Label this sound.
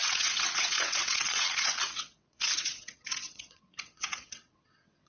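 plastic packet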